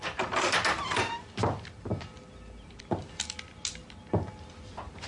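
Clicks and knocks of a door lock and latch being worked, a dense run in the first second and a half, then scattered clicks and a couple of dull thumps near the end.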